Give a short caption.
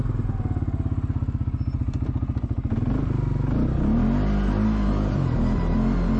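CFMoto ATV engine running under way, rising and falling in pitch with the throttle.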